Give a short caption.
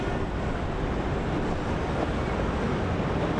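Boat engines running over rushing water, with wind buffeting the microphone: a steady, loud wash of noise.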